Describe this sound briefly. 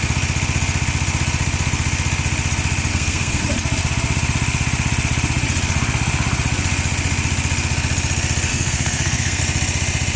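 Small engine of a tracked mini dumper running steadily, powering the hydraulics that raise the scissor lift and tip the hopper.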